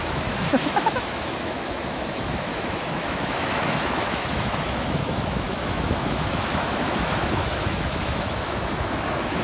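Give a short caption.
Sea surf washing onto the beach, with wind buffeting the microphone.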